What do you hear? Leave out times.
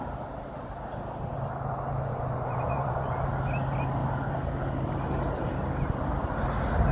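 Distant GE ES44AC (GEVO) diesel locomotive with its V12 engine in notch 8, full throttle while crawling at low speed, a steady low drone growing gradually louder as it approaches. Three short high chirps falling in pitch sound over it.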